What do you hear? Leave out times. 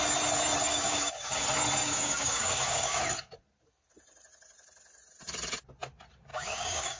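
Electric hand mixer running in three bursts, its beaters whirring through stiff cookie dough as flour is worked into creamed margarine.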